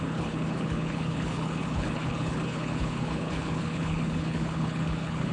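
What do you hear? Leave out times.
Tracked mobile wood chipper running under load, a steady engine drone with the noise of logs being chipped in the cutting chamber.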